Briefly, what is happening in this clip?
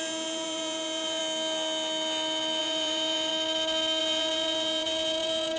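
Router mounted in a router table running with a steady high whine while a piece of 18 mm plywood is fed along the fence to cut a channel.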